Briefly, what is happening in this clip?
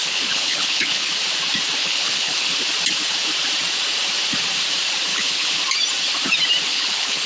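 Outdoor ambience: a steady high-pitched hiss with scattered short bird chirps, and a few light knocks of a knife on a wooden chopping board.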